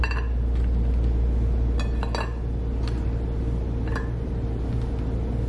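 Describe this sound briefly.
A metal baking pan and a ceramic plate clinking as cookies are lifted out of the pan and set on the plate.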